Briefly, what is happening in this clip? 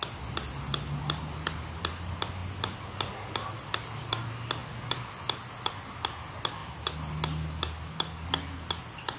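Golf ball bouncing repeatedly on the steel head of an 8-pound sledgehammer.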